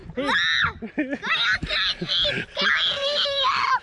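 People laughing, with a high-pitched shriek about half a second in, followed by more breathy laughter.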